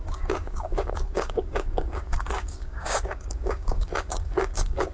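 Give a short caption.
Close-miked chewing and biting of a Chinese fried dough stick (youtiao): a quick, irregular run of small crisp crunching clicks.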